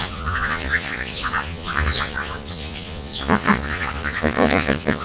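A flock of domestic ducks quacking faintly to one another in two short runs of calls, chattering among themselves as they graze.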